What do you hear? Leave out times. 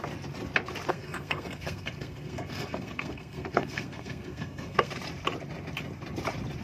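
A small fishing boat's engine running steadily at low revs, with irregular clicks and knocks as the shrimp gillnet is paid out over the wooden side of the boat.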